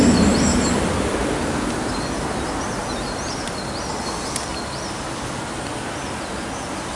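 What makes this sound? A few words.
jet airliner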